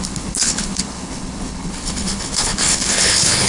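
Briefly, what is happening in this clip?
Packing tape on a cardboard box being slit and torn open. There are a few sharp clicks.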